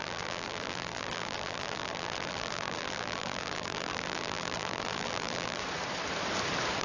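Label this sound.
rain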